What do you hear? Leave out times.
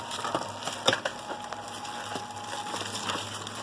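Plastic wrapping around statue parts crinkling and rustling as it is handled, with scattered sharp snaps and crackles.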